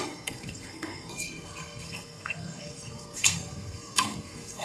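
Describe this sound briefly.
A few faint, sharp clicks and taps.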